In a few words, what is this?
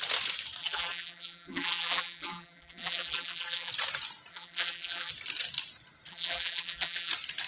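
plastic packaging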